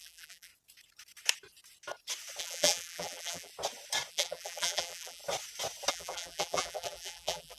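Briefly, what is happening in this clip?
A spatula stirring and scraping rice in a frying pan.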